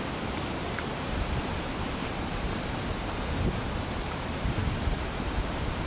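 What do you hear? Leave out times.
Steady rushing hiss, with low wind buffeting on the microphone a few times.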